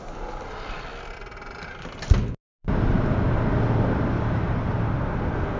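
Steady road noise of a car driving: an even rush of tyres and wind over a low engine hum, filling the second half. Before it comes a quieter rushing noise that ends in a single sharp thump, then a brief cut to silence.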